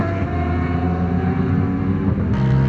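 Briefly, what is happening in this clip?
Racing sport motorcycles running at high revs, engine pitch climbing as they accelerate and sinking as they back off through the corner. The sound changes abruptly a few times.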